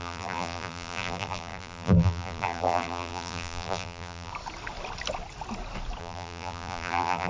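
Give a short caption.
Canoe paddle strokes.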